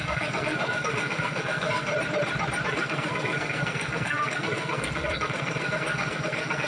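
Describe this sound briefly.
Floodwater flowing fast over a submerged road: a steady rushing hiss.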